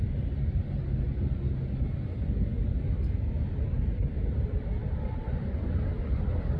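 Steady low rumble of a twin-engine jet flying in on landing approach with its gear down, heard from some way off.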